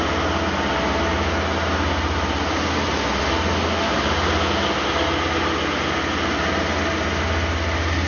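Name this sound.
freight train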